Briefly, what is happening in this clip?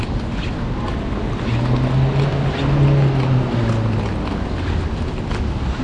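Street traffic rumble with wind on the microphone.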